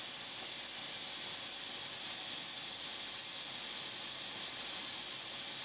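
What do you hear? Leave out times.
NDJ laser cutting machine cutting MDF, running with a steady, high-pitched hiss of rushing air and fans.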